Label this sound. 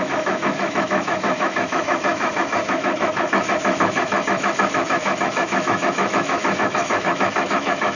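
engine cranking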